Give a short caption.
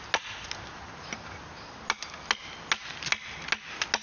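Small axe chopping a stick on a wooden chopping stump.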